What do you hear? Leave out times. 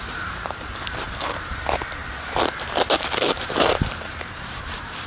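Bare feet scuffing and crunching in beach-volleyball sand, in scattered steps.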